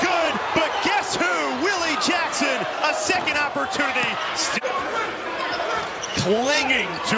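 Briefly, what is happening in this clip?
Basketball game sound on an indoor hardwood court: the ball dribbling with repeated sharp bounces and short sneaker squeaks, over crowd voices and shouts.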